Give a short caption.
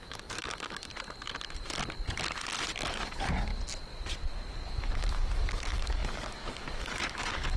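Plastic, paper and foil MRE packaging crinkling and rustling in irregular crackles as the hot main-course pouch is pulled from its heater bag and cardboard sleeve.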